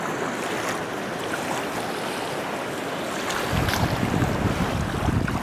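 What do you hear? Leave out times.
Fast mountain river rushing through whitewater.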